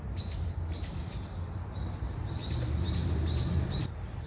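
A small bird chirping over and over, quick high chirps about three a second, over a low steady rumble; the chirps and rumble cut off together about three and a half seconds in.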